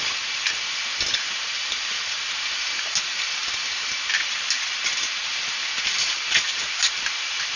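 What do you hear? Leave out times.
Handling noise from assembling a chandelier: scattered small clicks, taps and rustles as its wires and metal arms are worked by hand, over a steady faint hiss.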